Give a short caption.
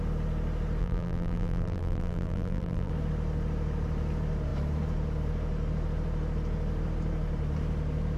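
Mini excavator's diesel engine running steadily at working speed while the machine digs a trench and swings its bucket, an even, unchanging drone.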